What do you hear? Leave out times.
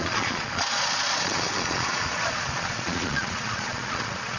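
Rock crusher crunching and rattling stone as it grinds rocks, driven by flat belt from a Rumley OilPull tractor whose engine runs steadily underneath.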